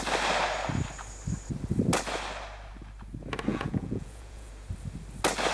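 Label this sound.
rifle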